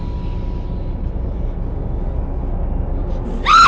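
A low steady drone with a thin high tone that fades out about a second in; near the end a short, loud, high-pitched human scream cuts across it.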